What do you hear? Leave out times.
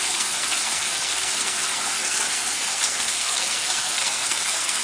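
Small garden waterfall: water trickling and splashing steadily down over rocks.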